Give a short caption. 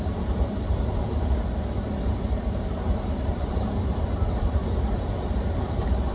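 Steady rush of river water pouring over a weir, deep and even.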